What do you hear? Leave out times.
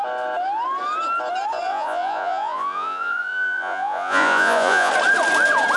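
Several emergency sirens sounding at once, from ambulances.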